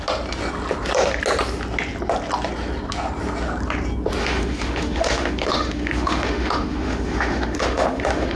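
A utensil stirring a thick sauce of condensed cream soup and sour cream in a large mixing bowl: irregular clicks and scrapes against the bowl, with a steady low hum underneath.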